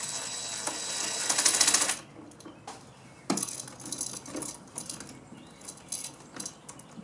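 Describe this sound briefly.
Light metal clicks and rattles from a wall light switch and its small terminal screws being handled.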